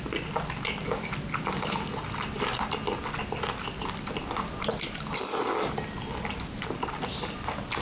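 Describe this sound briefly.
Close-miked eating of spicy seblak: steady wet chewing and mouth clicks on meatballs and boneless chicken feet.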